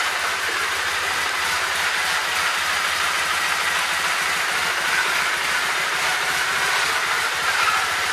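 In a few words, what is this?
motorcycle engine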